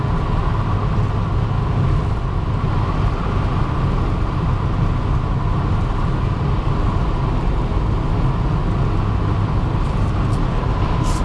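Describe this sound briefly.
Steady road and engine noise heard inside a car cruising at highway speed.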